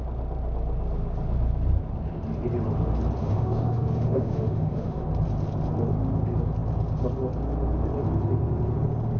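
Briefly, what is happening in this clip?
Nishitetsu city bus diesel engine heard from inside the cabin.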